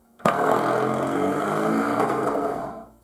Sound effects > Objects / House appliances
Door Stopper Fling
Me flinging a door stopper to make it go boioioioing.
stretch, pull